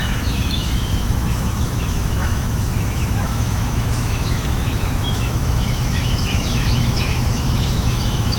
Trail, Ouabache State Park, Bluffton, IN, USA - Sounds heard on a 15 minute walk on Trail 3, early morning, Ouabache State Park, Bluffton, IN 46714, USA
Sounds heard on a 15 minute walk on Trail 3, early morning, Ouabache State Park, Bluffton, IN. Recorded at an Arts in the Parks Soundscape workshop at Ouabache State Park, Bluffton, IN. Sponsored by the Indiana Arts Commission and the Indiana Department of Natural Resources.